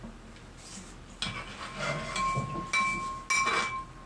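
Metal spoon clinking against a ceramic bowl: a few light taps, the loudest about three and a half seconds in, each leaving the bowl briefly ringing.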